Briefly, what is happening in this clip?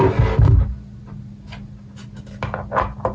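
Scattered handling sounds: short clicks, taps and rustles as a light-up display base is set down on a desk and its USB cable fitted.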